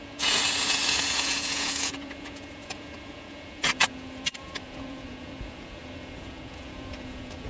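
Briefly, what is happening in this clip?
Electric arc welding on a steel frame: stretches of crackling, hissing arc with two short tack welds in between.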